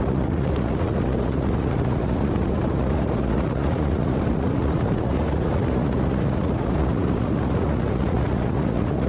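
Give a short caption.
Steady loud rush of airflow over a camera mounted under a light airplane in flight, mixed with the aircraft's engine running.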